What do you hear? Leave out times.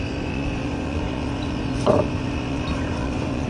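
A steady low mechanical hum with a faint high whine, like a motor or engine running.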